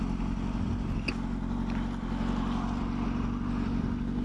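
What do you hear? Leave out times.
Motorcycle engine idling steadily at a standstill, its low note holding one even pitch.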